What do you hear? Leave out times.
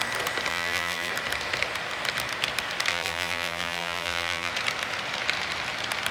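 HO scale model freight train rolling past.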